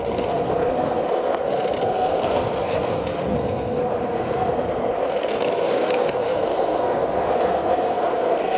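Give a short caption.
Steady rolling roar of freebord wheels on asphalt during a downhill run.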